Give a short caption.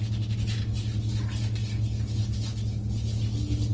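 Shaving brush being worked through soap lather.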